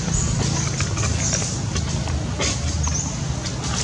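A baby long-tailed macaque giving several short, high squeaks, over a steady low rumble of distant traffic.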